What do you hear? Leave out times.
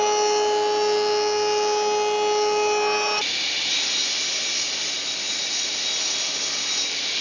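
Woodworking power tools one after another: a jointer running and cutting a board.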